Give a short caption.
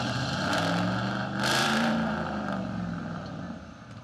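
Custom Ford F-150 pickup's engine cranked and started.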